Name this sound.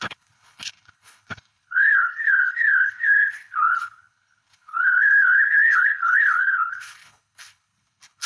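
whistling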